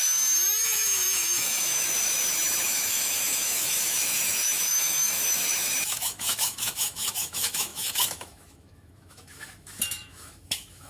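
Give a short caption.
Handheld angle grinder with a cutting disc cutting through a bicycle frame tube: a loud, harsh grinding noise over a high motor whine.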